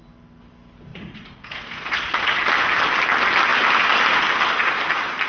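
The last acoustic guitar chord rings out and fades, then an audience breaks into applause about one and a half seconds in, steady dense clapping that lasts to the end.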